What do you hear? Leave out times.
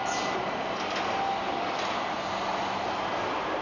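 Steady industrial noise on a car-plant production floor.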